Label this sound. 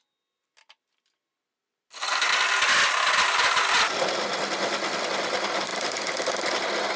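power drill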